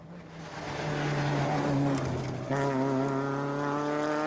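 Rally car engine at high revs on a gravel stage, growing louder as the car arrives, with a rush of gravel and tyre noise. Nearly two and a half seconds in, the engine note jumps higher and runs on steady and loud.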